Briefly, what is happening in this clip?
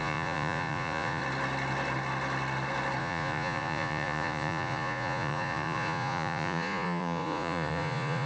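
Ferrari F12berlinetta's 6.3-litre V12 idling steadily through its quad exhausts.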